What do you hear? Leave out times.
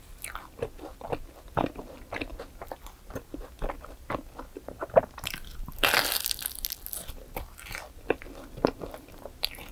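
Close-up biting and chewing of a crisp croissant waffle (croffle) with whipped cream and chocolate: a steady run of small crackling crunches as the flaky pastry breaks.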